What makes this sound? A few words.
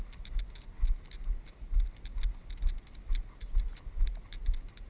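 footsteps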